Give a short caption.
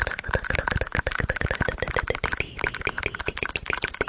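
Fingertips and nails tapping and scratching on a microphone in quick, dense clicks.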